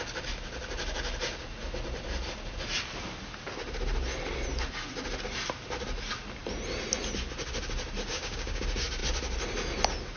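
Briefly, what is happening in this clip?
Black Crayola crayon scratching faintly across drawing paper in many quick, short strokes, shading in the ground.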